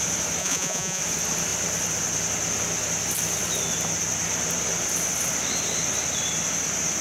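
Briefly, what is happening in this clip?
Steady high-pitched drone of an insect chorus, crickets or cicadas, with a few short bird chirps.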